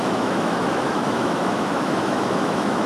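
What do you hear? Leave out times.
Steady rush of flowing river water at a weir's intake.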